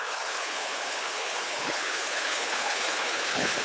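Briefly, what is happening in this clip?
River water rushing over boulders and small rapids, a steady, even noise.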